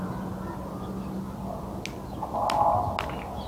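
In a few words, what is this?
hand clap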